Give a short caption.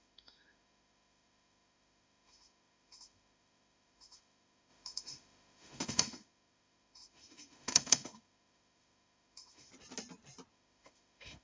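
Typing on a computer keyboard in short bursts of keystrokes with pauses between.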